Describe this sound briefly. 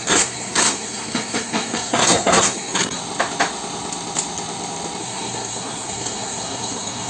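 Pneumatic staple gun firing staples into the black underside cloth of an upholstered sofa frame: a few single sharp snaps.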